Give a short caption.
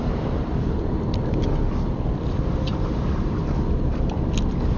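A boat's engine running steadily, a low drone with wind buffeting the microphone.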